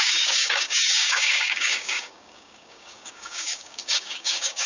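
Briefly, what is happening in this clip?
Book-page paper rustling and crinkling as it is folded and pressed by hand into a petal.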